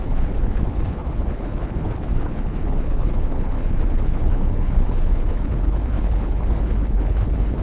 Soundscapes > Nature
250811 04h42 Albi Pratgraussals SE Lake - NT5o
2025, 81000, Albi, August, City, Early-morning, France, FR-AV2, Lake, Mono, night, NT5-o, NT5o, Occitanie, Omni, Park, Pratgraussals, Rode, Single-mic-mono, Tarn, Tascam